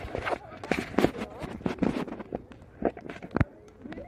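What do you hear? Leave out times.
Indistinct, overlapping voices of players and onlookers chattering, with frequent sharp clicks and knocks scattered through.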